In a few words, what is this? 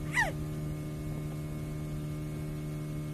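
outboard motor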